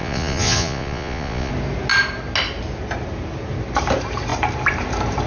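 Whole spices (peppercorns, cloves, cardamom, bay leaves) dropped into an aluminium pressure cooker, landing with a couple of sharp clinks a little before halfway, then a wooden spoon stirring them in the pan with many small clicks and scrapes against the metal base.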